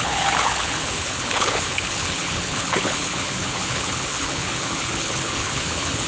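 Steady rushing hiss of running water, with a few faint short clicks in the first three seconds.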